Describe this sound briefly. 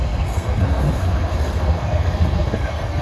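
Freight train of covered hopper cars rolling past close by: a steady rumble of wheels on the rails with a running clickety-clack.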